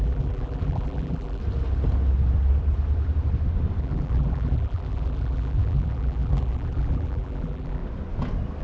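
Low, steady rumble of a passenger ferry's engine close by, with two faint clicks near the end.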